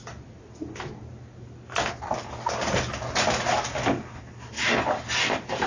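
Paper pages of a hardback picture book rustling and crackling as the book is handled and a page is turned. A dense, irregular run of crackles starts about one and a half seconds in, after a few faint clicks.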